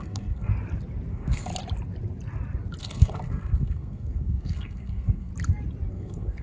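Small waves lapping at the water's edge of a calm sea bay, with short splashes and trickles every second or so over a low steady rumble.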